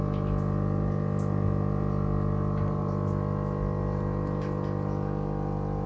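Air pump of a lit bubble tube lamp humming steadily, with a few faint ticks.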